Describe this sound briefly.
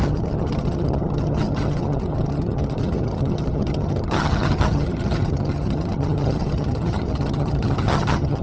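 Loud, steady wind rumble on the microphone of a camera moving along a trail.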